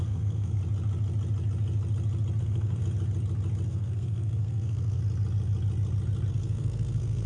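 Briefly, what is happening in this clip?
2015 Ford F-250 Super Duty's 6.2-litre gasoline V8 idling steadily, a low even hum.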